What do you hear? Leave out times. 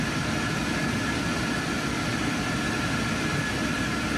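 Steady drone of the ventilation and equipment fans in an IMAX 70mm film projection booth: a broad rushing noise with a high fan whine held on two steady pitches.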